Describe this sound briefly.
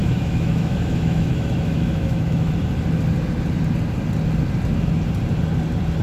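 Diesel engine of a 1975 Dodge Bighorn tandem-axle tractor running steadily under way, heard from inside the cab.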